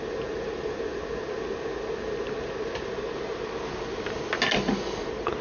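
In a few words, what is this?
handling noise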